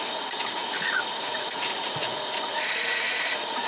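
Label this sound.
sewing machine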